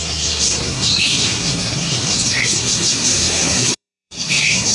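Many small caged songbirds chirping and twittering together over a steady low background rumble. The sound cuts out completely for a moment about three and a half seconds in, then resumes.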